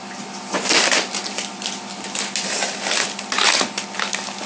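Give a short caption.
Plastic packaging crinkling and rustling in irregular handfuls.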